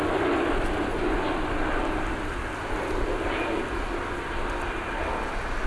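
Boeing 787-9 airliner's jet engines on landing: a steady rushing noise with a low rumble underneath.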